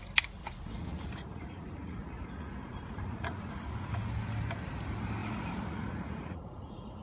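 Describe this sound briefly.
A few sharp metal clicks and knocks as a wrench and brass valve parts are handled.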